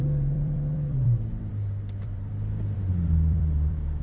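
Car engine and road noise heard from inside the cabin while driving, a steady low hum whose pitch steps down about a second in and again about three seconds in.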